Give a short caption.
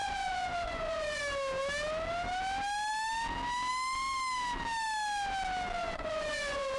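Ambulance siren on wail.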